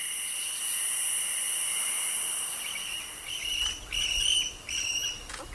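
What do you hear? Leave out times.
Wetland ambience.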